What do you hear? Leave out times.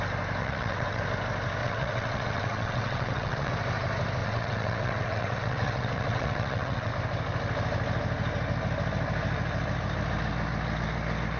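Scania 460 tractor unit's V8 diesel with a loud exhaust pipe, running at a low idle as the truck moves slowly.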